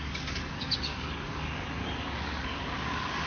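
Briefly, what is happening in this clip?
Engine noise outdoors.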